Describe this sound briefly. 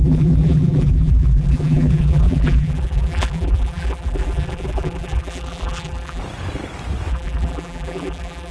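A cutting horse working cattle on soft arena dirt, with hoof thuds and cattle movement.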